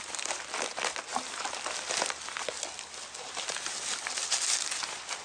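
Rustling and crackling close to the microphone, with many scattered sharp clicks and snaps. A louder burst of crackling comes about four seconds in.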